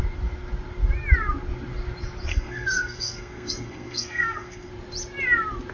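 A cat meowing three times, each call short and falling in pitch.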